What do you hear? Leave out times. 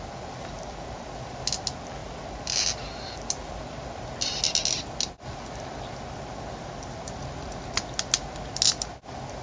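Hard plastic parts of an HG Agrissa Gundam model kit clicking and scraping as they are handled and snapped into new positions by hand, in scattered short bursts over a faint steady background hum.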